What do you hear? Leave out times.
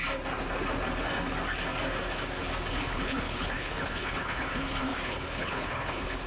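TYM farm tractor's diesel engine running steadily while it pulls a land plane over a fresh gravel road.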